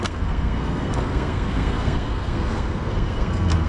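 Steady low outdoor rumble, with a few faint clicks.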